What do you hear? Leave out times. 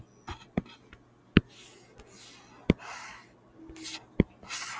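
Stylus writing and drawing on a touchscreen.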